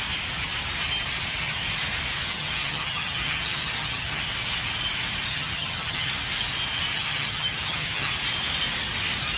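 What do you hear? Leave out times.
Steady chatter of a large flock of migrating birds, many calls overlapping into one continuous din, over a low steady rumble.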